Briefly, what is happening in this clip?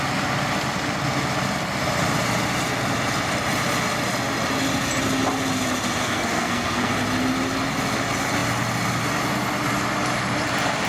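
Diesel engines of a Caterpillar 992G wheel loader and a Caterpillar 777C haul truck running steadily under load. The loader's engine rises and falls in pitch as it dumps, reverses and drives back to the truck.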